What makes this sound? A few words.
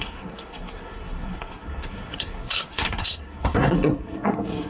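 metal parts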